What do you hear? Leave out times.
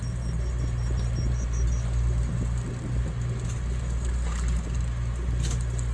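Fishing boat's engine running with a steady low drone, overlaid by scattered clicks and knocks from gear being handled on deck.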